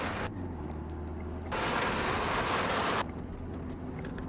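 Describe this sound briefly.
A car driving on a road.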